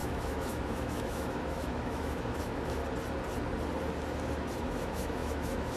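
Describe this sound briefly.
Small paintbrush brushing primer onto a pine table leg in quick, short, scratchy strokes, over a steady low hum.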